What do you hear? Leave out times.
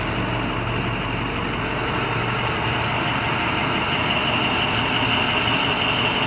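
International MXT's 6.0-litre VT365 turbo-diesel V8 idling steadily.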